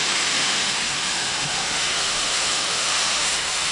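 Loud, steady sizzling hiss from a big cooking pan over a wood fire.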